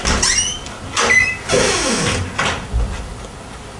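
A front door being unlatched and opened: sharp clicks of the lock and latch with short squeaks, then a brief rush of noise as the door swings, and a softer click after.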